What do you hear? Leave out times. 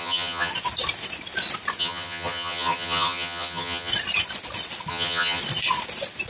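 Light rain: raindrops and drips tapping irregularly as many small, quick clicks over a faint hiss.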